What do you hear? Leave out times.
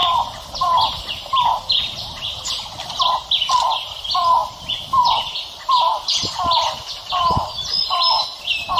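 Cuban trogon (tocororo) calling.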